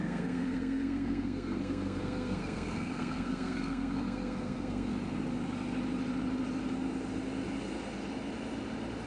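City transit bus passing close by with a steady engine drone, over the noise of street traffic on a wet road.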